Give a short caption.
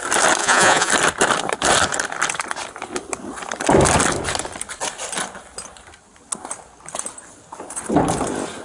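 Irregular rustling and crinkling of clothing and gear rubbing close to a body-worn camera's microphone.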